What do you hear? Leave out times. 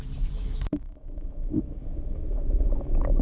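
Muffled low rumble and sloshing of lake water heard through a camera held underwater, with scattered clicks and knocks of water and handling against the housing.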